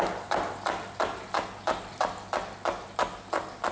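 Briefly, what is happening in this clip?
Chef's knife chopping spring onions on a plastic cutting board.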